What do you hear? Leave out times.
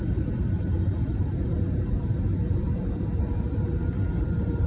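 Airliner cabin noise on final approach: a loud, steady rumble of the jet engines and rushing air, with faint steady whining tones above it.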